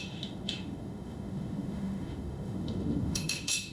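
Metal tool and mounting hardware clinking as they are handled, each clink with a brief ring. There are a couple near the start and a quick cluster of sharper, louder clinks about three and a half seconds in.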